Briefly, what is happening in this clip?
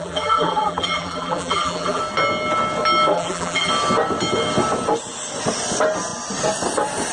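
Union Pacific Big Boy No. 4014, a 4-8-8-4 articulated steam locomotive, rolling slowly past at close range.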